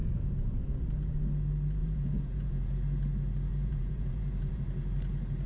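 2014 Dodge Challenger R/T's 5.7-litre HEMI V8 running steadily with a low, even drone, heard from inside the cabin.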